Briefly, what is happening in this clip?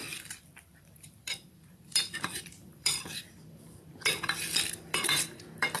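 A metal spoon clinking and scraping in a stainless steel bowl as wet cat food is scooped and stirred.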